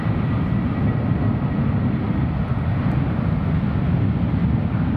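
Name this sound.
jet airliner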